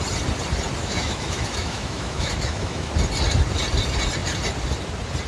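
Wind blowing through trees: a steady low rumble with leaves rustling in short gusts every second or so.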